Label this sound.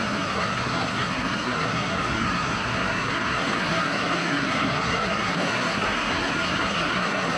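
tractor engine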